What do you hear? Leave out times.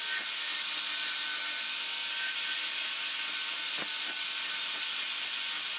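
Electric angle grinder with a thin cut-off disc cutting into a round metal pipe: a steady high motor whine over a grinding hiss.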